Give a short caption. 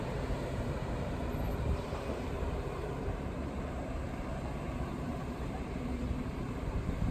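Engine of a mobile boat hoist (travel lift) running steadily as it drives slowly with a boat slung underneath, a low rumble with a faint hum.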